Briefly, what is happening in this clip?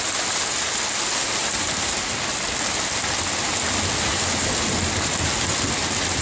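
Steady rain falling.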